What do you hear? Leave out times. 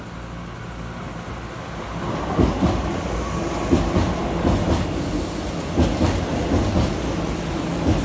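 Keihan 5000 series electric commuter train running past close to the platform.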